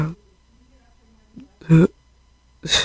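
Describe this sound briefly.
Short non-speech vocal sounds from a sick-sounding person.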